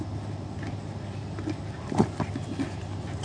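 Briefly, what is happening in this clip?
Two dogs, a husky-type dog and a large black long-haired dog, play-fighting, with scattered short, sharp noises.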